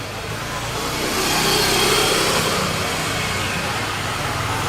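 A road vehicle passing by, its noise swelling to a peak about two seconds in and then slowly fading.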